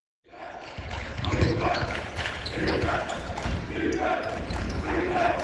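Basketball being bounced on a hardwood gym floor during play, with voices of players and spectators in the gym. The sound cuts in suddenly under half a second in, after silence.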